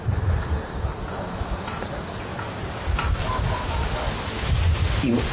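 A cricket trilling: one steady high note with a fine, fast pulse, under faint low rumbles.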